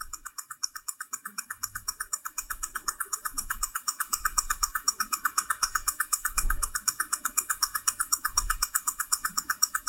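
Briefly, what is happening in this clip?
Quick, perfectly even ticking of a mechanical watch movement, amplified close up.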